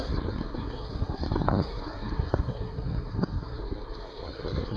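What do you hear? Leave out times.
Steady drone of a quarter-scale RC Piper Cub's Turnigy 26cc two-stroke gas engine in flight overhead.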